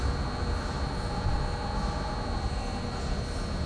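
Jet engine running steadily: an even low rumble with a thin, steady high whine over it.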